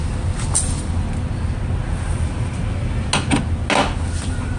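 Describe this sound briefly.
Scattered plastic clicks and knocks from the casing and scanner lid of an HP LaserJet M26a laser printer being opened and handled.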